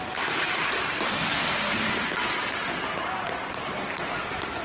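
Inline hockey play: plastic sticks and a puck clicking and clattering on the rink's tile floor, with many sharp taps scattered through over the noise of skate wheels rolling.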